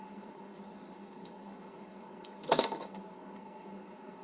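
Hands handling a stack of trading cards, mostly quiet, with one short clattering burst about three seconds in, over a steady low hum.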